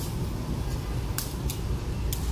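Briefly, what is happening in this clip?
A shuttlecock is kicked back and forth in a đá cầu rally.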